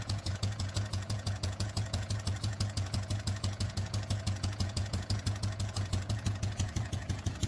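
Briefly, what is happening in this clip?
EVR 6 single-cylinder petrol stationary engine running steadily, with a fast, even exhaust beat through its upright silencer.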